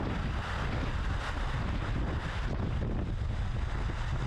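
Strong wind buffeting the microphone as a steady low rumble over the rush of a stream tumbling down a small waterfall and over rocks.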